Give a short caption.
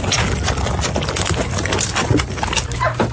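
Goats chewing ripe tomatoes: irregular wet smacking and squelching mouth sounds, over a steady low hum.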